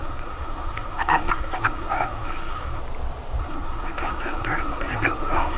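Merriam's wild turkey gobbling: a short burst of calls about half a second in, then a longer gobble from about three and a half seconds in.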